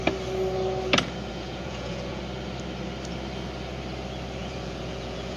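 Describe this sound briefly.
Skid steer engine running steadily.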